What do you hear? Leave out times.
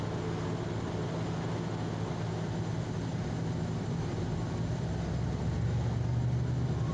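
Cabin noise of a Gillig BRT hybrid-electric transit bus under way.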